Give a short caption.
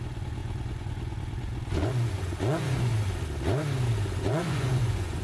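A long rushing whoosh that swells and sweeps in pitch.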